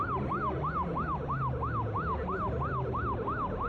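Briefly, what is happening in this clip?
Ambulance siren in a fast yelp.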